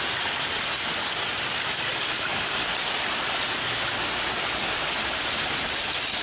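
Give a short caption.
Hydraulic ram pump of PVC and stainless steel.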